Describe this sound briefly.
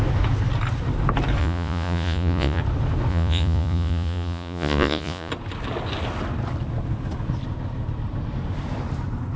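Small fishing boat's engine running steadily.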